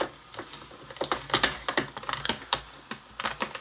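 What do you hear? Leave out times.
Fingers pressing Play-Doh into a plastic mold tray: small, irregular clicks and taps of fingernails and plastic.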